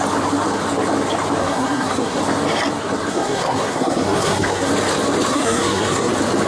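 Steady rushing noise, like running water, over a faint low hum, with two short knocks about two and a half and three and a half seconds in.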